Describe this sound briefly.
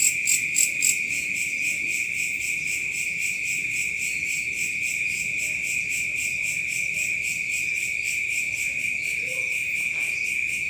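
Night insects calling together. One keeps up a steady, unbroken high trill throughout.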